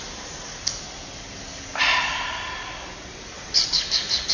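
Mouth sounds of a person eating grapes: a short, sharp breath through the nose about two seconds in, then a quick run of wet smacking clicks from chewing near the end. There are also a couple of single mouth clicks earlier.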